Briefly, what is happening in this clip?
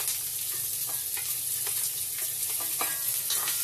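Sliced onion and ginger sizzling in hot oil in a wok, stirred with a spatula that scrapes and taps against the pan: a steady sizzle with frequent sharp clicks.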